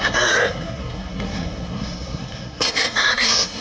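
A woman crying, drawing sharp gasping sobs in two bursts: one at the start and another about three seconds in.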